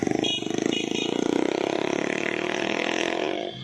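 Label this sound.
vehicle engine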